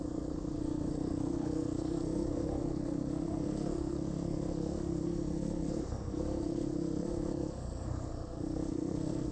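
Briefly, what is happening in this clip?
Four-stroke single-cylinder trail bike engine running under load over a rough lane, its note rising and falling as the throttle opens and closes.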